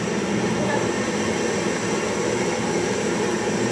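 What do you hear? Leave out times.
Portable butane gas-canister torch burning steadily against a small steel traditional popcorn machine, a continuous even hiss of flame.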